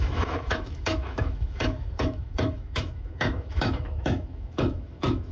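A tool striking masonry in a steady rhythm, about two to three sharp knocks a second, each with a short ring, starting about half a second in. This is work on the concrete-block and stone wall.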